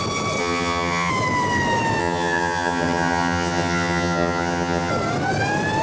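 Fire truck's Federal Signal siren heard from inside the cab, holding a steady high wail, then winding slowly down over about four seconds and climbing back up to full pitch near the end. Engine and road noise run underneath.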